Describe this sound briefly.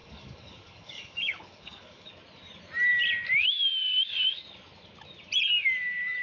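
Indian ringneck parakeets calling loudly in repeated bouts: fast strings of sharp squawks alternate with held whistled notes that dip in pitch.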